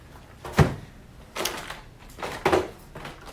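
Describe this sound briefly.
Classroom supplies being set down and stacked on a wooden table: a series of separate knocks and thuds.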